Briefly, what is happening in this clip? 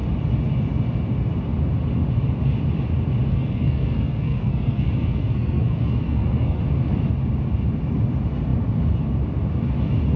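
Tokaido Shinkansen bullet train running at speed, heard inside the passenger cabin.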